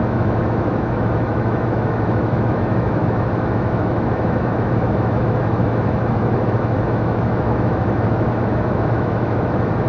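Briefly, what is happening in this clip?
Steady drone of a Robin CDI light aircraft's diesel engine and propeller in cruise, heard inside the cockpit: a deep, even hum under a broad rushing noise that holds constant throughout.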